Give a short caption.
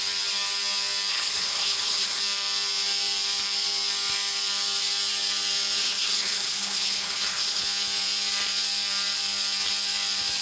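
Spark-gap Tesla coil firing, with a loud, steady, harsh buzz from its spark streamers arcing off the toroid.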